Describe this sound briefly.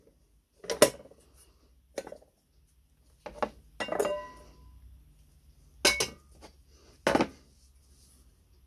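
Metal parts of an old kerosene stove clinking and clanking as they are handled and taken apart: a string of separate knocks, some ringing briefly.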